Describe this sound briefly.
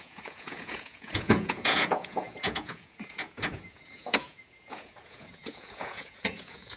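Irregular knocks and thuds as oil palm fruit bunches are speared on spiked poles and pitched up into a steel-sided dump truck bed.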